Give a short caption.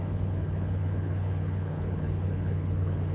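Light aircraft's piston engine and propeller droning steadily in flight, heard from inside the cockpit.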